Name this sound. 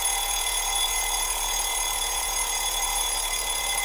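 alarm bell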